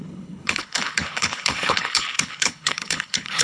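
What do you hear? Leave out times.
Knife blade chipping and prying a chaga conk off a birch trunk.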